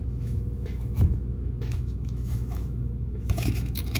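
Trading cards being handled on a tabletop: faint light handling noise, one soft knock about a second in, and a few quick clicks near the end.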